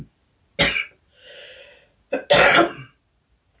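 A woman coughing: a short cough about a second in, then a louder cough about two and a half seconds in.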